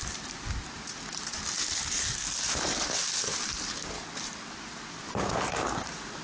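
Clear plastic bag crinkling as it is pulled off a shoe, then a few sharp knocks near the end.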